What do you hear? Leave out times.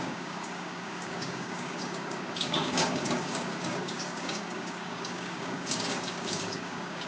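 Tap water running into a stainless steel sink and splashing over a skinned sea snake as it is rinsed and rubbed by hand, with many small splashes and knocks.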